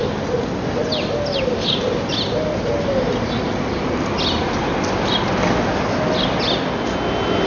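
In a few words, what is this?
pigeon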